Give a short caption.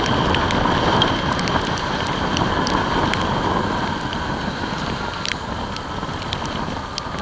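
Wind rush and wet-road noise from a motorcycle riding through heavy rain, with raindrops ticking sharply on the camera. The noise fades gradually.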